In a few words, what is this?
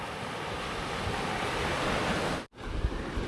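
ocean waves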